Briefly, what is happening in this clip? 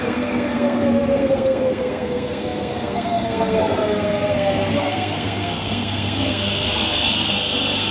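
Renfe Cercanías electric commuter train coming into a station.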